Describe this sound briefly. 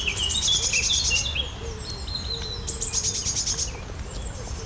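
Woodland songbirds singing.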